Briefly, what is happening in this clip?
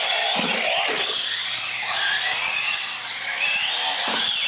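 Radio-controlled UTV model car's motor whining, its pitch rising and falling over and over with the throttle as it races around.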